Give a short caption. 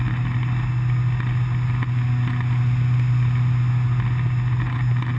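ParkZone Radian's brushless electric motor and propeller running steadily in flight, a loud, even hum heard close up from atop the wing, with airflow hiss over it.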